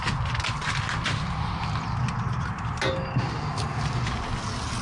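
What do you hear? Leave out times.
Irregular light clicks and knocks over a steady low hum.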